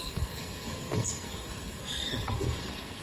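A single sharp knock about a second in, then a fainter one near the end, with a few faint bird chirps.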